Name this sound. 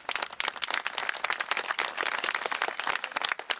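applause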